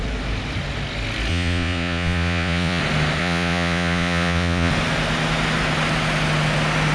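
Engine of a WWII US military vehicle running as it drives slowly over grass, growing steadily louder as it comes closer, with a steady low engine hum setting in about two seconds in.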